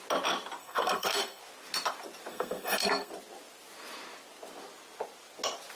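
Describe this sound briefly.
Irregular metal clinks and knocks as an aluminium step pulley and spindle parts are handled and slid onto a lathe spindle, with short stretches of light rubbing between them.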